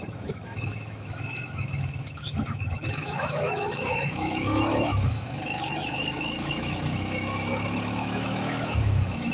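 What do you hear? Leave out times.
Motorcycle engine running during a ride.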